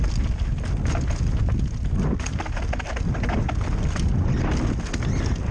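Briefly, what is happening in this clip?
Wind buffeting the microphone of a camera on a downhill mountain bike at speed on a rocky trail. Through it come rapid clatters and knocks of the bike's tyres, chain and suspension hitting rocks.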